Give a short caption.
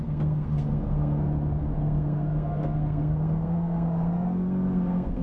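Peugeot 206 S16's two-litre 16-valve four-cylinder engine heard from inside the cabin while lapping a circuit. The revs climb hard under acceleration, drop off sharply into braking and corners, and hold steady in between, with road and wind noise underneath.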